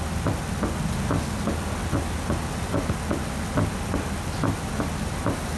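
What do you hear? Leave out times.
Heart sounds picked up through a Stemoscope wireless stethoscope on a bare chest.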